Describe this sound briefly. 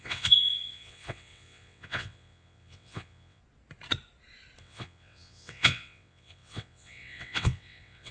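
A stack of stiff cardboard trading cards being leafed through by hand, one card at a time.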